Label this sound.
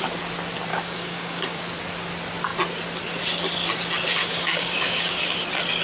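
kitten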